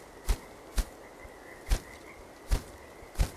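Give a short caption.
Ruffed grouse giving rapid runs of short clucking call notes.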